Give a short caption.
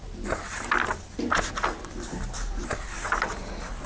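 Pages of a paperback workbook being turned one after another.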